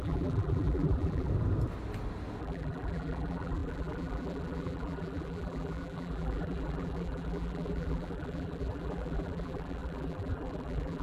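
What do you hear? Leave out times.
Converted diesel minibus driving along an open road, heard from inside the cab as a steady low engine and road drone.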